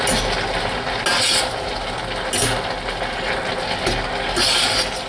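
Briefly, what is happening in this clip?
Metal spoon stirring vegetables in a stainless steel saucepan, with scattered clinks and knocks against the pan and its lid.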